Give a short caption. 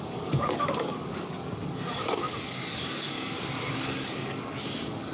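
Metal clanks and knocks as a Massey tractor engine block with its crankshaft fitted is tipped upright and handled on a steel trolley.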